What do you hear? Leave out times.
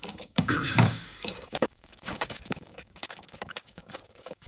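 Small screwdriver working at a metal battery-pack casing to open it.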